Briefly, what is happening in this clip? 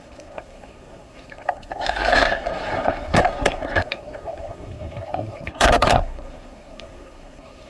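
Underwater sound picked up through a camera housing during a spearfishing dive: scattered sharp clicks and knocks, with a few short bursts of rustling and scraping from gear handling, over a faint steady hum.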